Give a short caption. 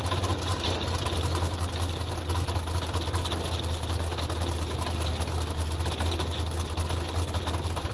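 Open-wheel dirt-track race car's engine running steadily at low speed, heard from a camera mounted in the car's cockpit.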